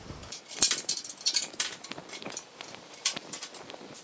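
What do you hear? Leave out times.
Metal clamps being loosened and lifted off a sheet-metal panel clamped to steel tubing: a run of irregular light metallic clicks and clinks.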